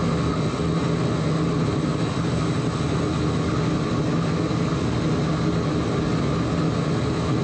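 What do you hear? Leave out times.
Homemade diesel-fired combustor burner firing steadily: a loud, even rushing noise with a faint high whine.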